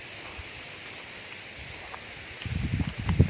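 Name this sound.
insects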